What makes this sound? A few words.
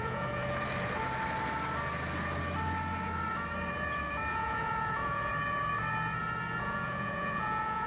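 siren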